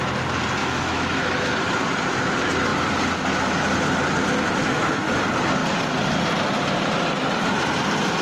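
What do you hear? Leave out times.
Tractor-driven thresher running steadily while threshing canola (mustard).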